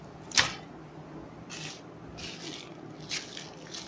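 Plastic packaging crinkling and rustling as it is handled, with one sharp crackle about half a second in and several softer rustles after it.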